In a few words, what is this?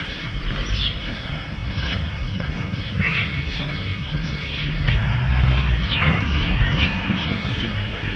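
bird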